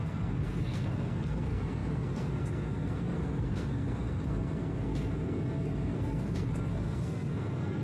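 Steady cabin noise of a jet airliner in cruise: its turbofan engines and the air rushing past give an even, low rumble.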